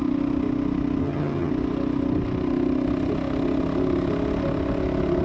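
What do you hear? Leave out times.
Vehicle engine running steadily while under way, a continuous drone over a low rumble of road and wind noise.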